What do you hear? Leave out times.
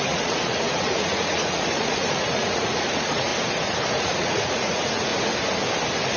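A small rocky stream rushing steadily over stones and shallow riffles, an even, unbroken water noise.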